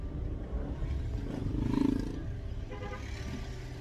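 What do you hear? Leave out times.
Car being driven, a steady low engine and road rumble heard from inside the cabin. A few faint held notes sit over it.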